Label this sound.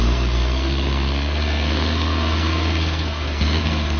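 engine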